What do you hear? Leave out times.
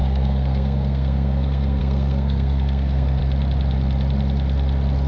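1959 Farmall 560 tractor engine running steadily while the tractor pulls a John Deere 1209 haybine through hay, with no change in speed.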